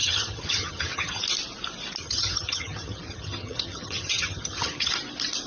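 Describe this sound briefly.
Rapid, irregular clicking of typing on a computer keyboard.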